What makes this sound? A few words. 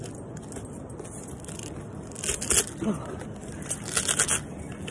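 coconut husk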